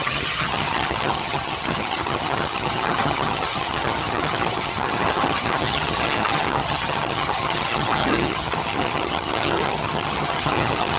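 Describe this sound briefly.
Train running at speed, heard through an open luggage-van door: a steady rattle and rumble of the van on the track with rushing air, broken by sharp clicks and knocks as the wheels pass over rail joints.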